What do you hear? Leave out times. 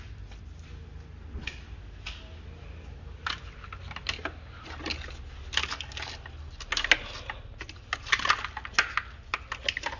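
Irregular plastic clicks and rattles of engine wiring-harness connectors being unplugged and handled.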